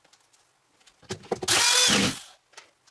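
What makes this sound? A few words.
drill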